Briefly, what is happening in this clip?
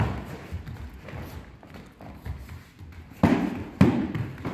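Kicks and strikes landing on padded taekwondo chest protectors during sparring.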